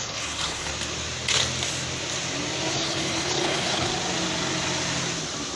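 Plastic toy trucks being handled and knocked together, with a few light clicks and one sharp plastic knock about one and a half seconds in, over a low steady hum.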